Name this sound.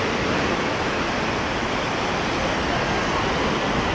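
surf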